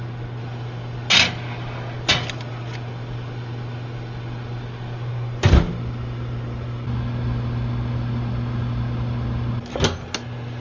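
Countertop oven running with a steady low hum, joined partway through by a slightly higher hum. Several sharp clicks and knocks break through it, the loudest about five and a half seconds in.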